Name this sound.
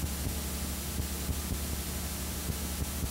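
electrical hum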